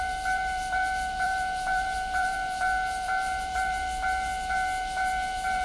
Next to the tracks, Factory sound, Cicada cry, Traffic sound, The train runs through, Railroad Crossing